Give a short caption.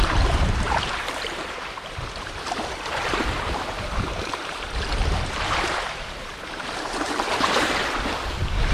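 Wind buffeting the microphone in gusts.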